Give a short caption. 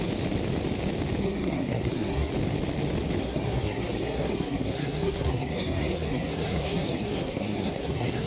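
Toyota Corolla 1.6 rally car at speed, heard from a camera mounted outside on the bonnet: its four-cylinder engine running hard under a steady rush of wind on the microphone.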